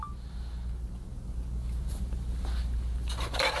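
Steady low hum with scattered small clicks and scrapes, then a short flurry of rustling and clattering near the end as parts of a disassembled PS5 are handled on the workbench.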